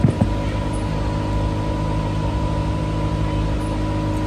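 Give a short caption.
A steady machine hum with an even hiss, like a fan running.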